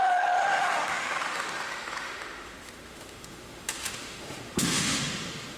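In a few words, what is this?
drill rifle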